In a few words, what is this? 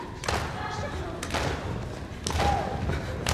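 footsteps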